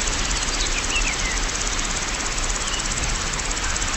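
Summer meadow ambience: insects chirring steadily in the grass, with a few faint short chirps about a second in, over a low rumble on the microphone.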